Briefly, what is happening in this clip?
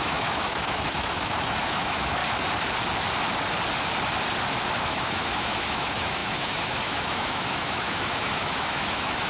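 Long strings of firecrackers bursting in one dense, unbroken crackle of rapid bangs.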